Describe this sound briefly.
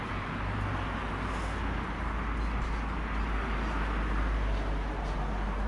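Road traffic going by on a busy street.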